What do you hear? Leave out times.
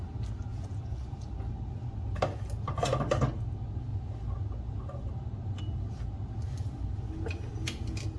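Spaghetti being tossed in a frying pan with metal tongs and a silicone spatula: scattered clicks and knocks of the utensils against the pan and each other.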